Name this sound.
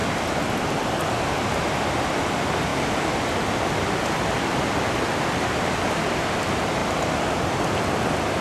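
creek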